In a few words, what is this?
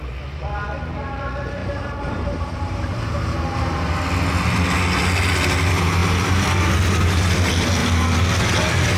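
racing truck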